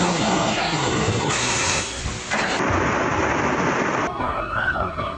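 Violent thunderstorm: strong wind and torrential rain, loud and continuous, changing abruptly a few times. Near the end a pitched tone rises and then falls.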